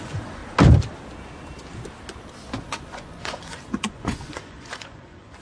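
A car door shuts with one heavy thud about half a second in, followed by a scatter of faint small clicks and knocks from inside the car.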